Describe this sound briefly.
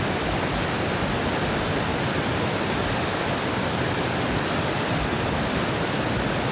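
Loud, steady rush of whitewater pouring out of a dam's outflow gates and churning down the river below.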